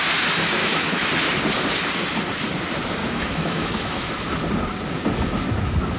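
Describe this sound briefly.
A pair of LBSCR A1X Terrier 0-6-0 tank engines, No. 72 Fenchurch leading, hauling a train of coaches past.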